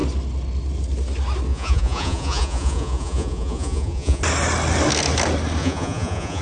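Traxxas RC cars racing on loose dirt: faint motor whines rise and fall, then about four and a half seconds in a loud scraping hiss of tyres spraying sand and grit, loudest for about a second before fading.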